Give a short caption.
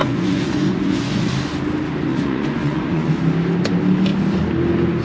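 Steady low hum of a vehicle running nearby.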